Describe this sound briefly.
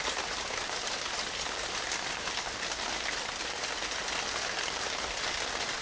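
A steady, even hiss with fine crackle, much like rain falling on a surface.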